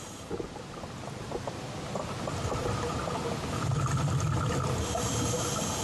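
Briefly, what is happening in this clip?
Scuba diver breathing through a regulator underwater.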